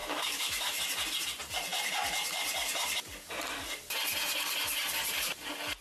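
Japanese handsaw cutting through the end of a plywood board, a rapid rasping of short strokes in two runs with a break of about a second between them.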